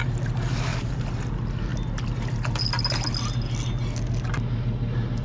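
A passing cargo barge's diesel engine droning steadily, low and with a regular pulse, with scattered light clicks over it.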